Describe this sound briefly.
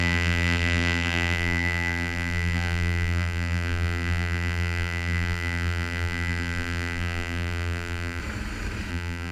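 ATV engine running steadily under way on a gravel dirt trail, with tyre and wind noise and a steady high whine.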